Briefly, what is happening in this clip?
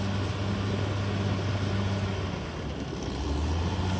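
CAT D6R XL bulldozer's diesel engine running hard as the dozer pushes soil with its blade.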